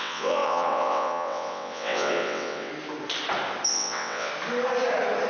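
Indistinct voices talking, with a few sharp clicks of a table tennis ball, one near the start and a couple a little past the middle.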